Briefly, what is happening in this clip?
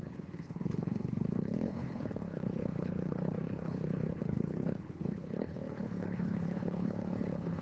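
Trail motorcycle engine heard from the rider's seat, its pitch rising and falling over and over as it revs up and eases off at low speed behind traffic.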